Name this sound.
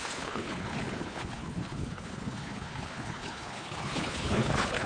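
rushing water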